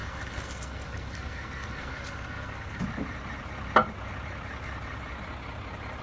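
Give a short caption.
Scania truck's diesel engine running steadily at idle.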